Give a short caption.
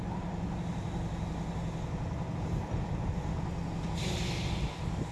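Heavy diesel engines of a truck crane and a truck running steadily while the crane holds a shipping container.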